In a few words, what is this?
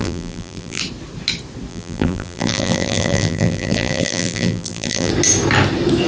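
pens and paper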